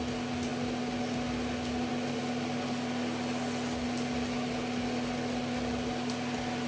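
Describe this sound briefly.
Steady hum of a running induction cooktop, its cooling fan and a constant pitched tone, as it heats an idli steamer. A few faint light clicks sound over it.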